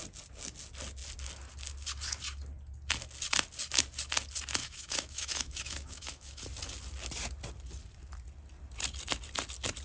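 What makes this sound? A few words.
fish scaling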